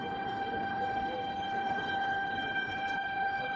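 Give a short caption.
Locomotive horn sounding one long, steady note over the noise of a train running at high speed.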